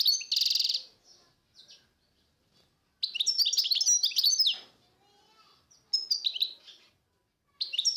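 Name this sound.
finch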